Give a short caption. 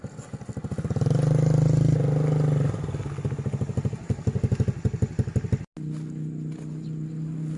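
Small motorcycle engine running as the bike rides up and past, with a fast throbbing beat.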